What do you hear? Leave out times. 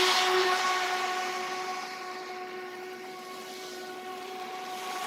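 Hart 40 V brushless battery push mower cutting grass: a steady high electric whine from the motor and blade whose pitch wavers as the load changes, with swells of rushing hiss from the cut grass, loudest as the mower comes near.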